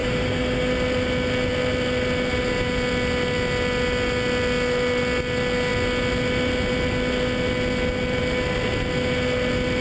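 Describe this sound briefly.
Electric motor and propeller of a Skywalker 1880 RC plane, heard from on board in flight: a steady whine that holds one pitch throughout, over rushing wind noise.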